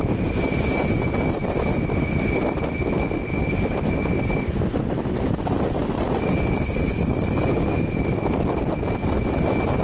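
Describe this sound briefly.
Sutra bus no. 581 on the move: a steady rush of wind and road noise, with a thin high whine that comes and goes.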